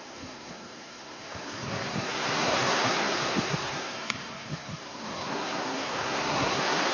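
Rushing wind noise that swells twice, around three seconds in and again near the end, with low buffeting on the microphone.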